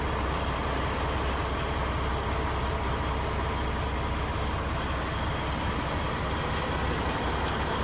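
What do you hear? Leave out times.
A Peterbilt 567 dump truck's Paccar MX-13 inline-six diesel idling steadily with a low hum.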